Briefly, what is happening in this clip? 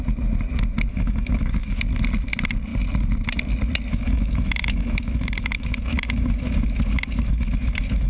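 Mountain bike ridden over a bumpy grass track, picked up by a GoPro mounted on the bike: a steady low rumble with constant rattling and clatter from the bike over the bumps.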